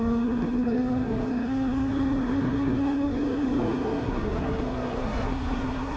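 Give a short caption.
Yamaha R6 sport bike's inline-four engine pulling at highway speed over heavy wind noise, its pitch climbing slowly.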